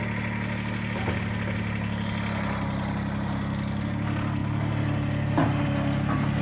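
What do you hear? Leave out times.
Bobcat 453 skid-steer loader's engine running steadily as the loader works its bucket, with a few short knocks.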